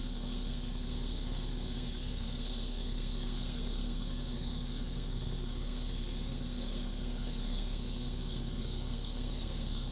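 Dense, steady chorus of summer insects, a shrill high-pitched hiss that does not let up, with a low steady hum beneath it.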